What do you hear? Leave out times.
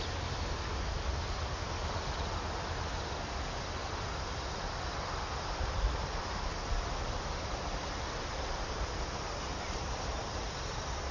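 Steady outdoor ambience: insects chirring over a low, even rumble.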